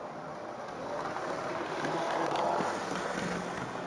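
Model train running on its track: a rolling rumble with scattered wheel clicks that swells to its loudest about two and a half seconds in, then eases off.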